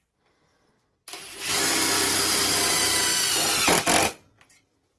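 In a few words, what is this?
impact driver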